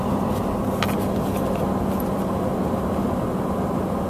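Steady in-cab engine and road noise of a GM 5.3-litre V8 pickup cruising at about 55 mph on cruise control, with the engine running on all eight cylinders (V8 mode of Active Fuel Management). A steady low hum runs under the noise, and there is one faint click about a second in.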